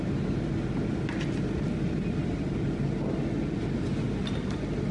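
A steady low machine hum, with a few sharp plastic clicks as a clear blister pack is handled, the loudest about a second in and two more near the end.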